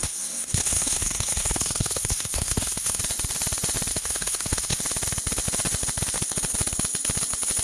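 MIG/MAG welding arc crackling steadily as a carriage-mounted torch lays a bead on thin steel plate at about 120 A and 21.7 V. The dense crackle starts just under half a second in and cuts off abruptly near the end when the arc stops.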